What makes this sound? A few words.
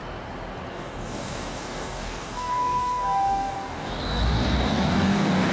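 electric train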